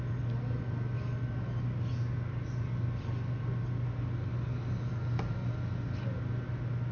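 A steady low hum throughout, with several short hisses of solder flux sizzling under a soldering iron as power leads are soldered to a drone's flight controller.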